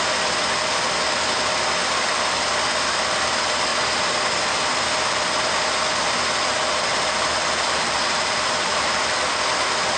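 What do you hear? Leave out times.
Film projector running.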